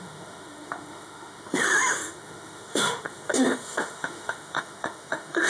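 A person coughing in several loud, short bursts, starting about one and a half seconds in, with quick clicks and taps between the later coughs.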